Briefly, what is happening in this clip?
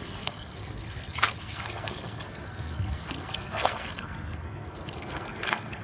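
Water splashing and sloshing as a hooked channel catfish thrashes at the surface beside a boat.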